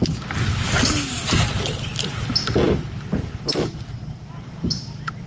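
Handling noises: soft rustling and knocks with two sharp clicks, one about half a second in and one about three and a half seconds in, and faint short high chirps in the second half.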